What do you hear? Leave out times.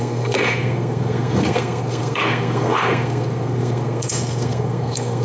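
Small clicks and ticks from M3 steel screws and frame standoffs being handled and threaded by hand.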